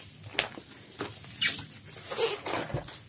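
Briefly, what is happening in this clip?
Irregular rustling, crinkling and scraping of parcel packaging and bubble wrap as a boxed board game is handled and pulled out.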